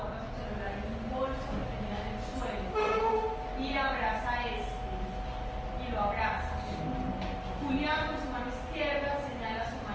Cra., Medellín, Antioquia, Colombia - Clase de Guión
Descripción
Sonido tónico: Gente hablando, aire acondicionado
Señal sonora: Sillas corriéndose
Micrófono dinámico (Celular)
Altura 95 cm
Duración 3:25
Grabado por Luis Miguel Henao y Daniel Zuluaga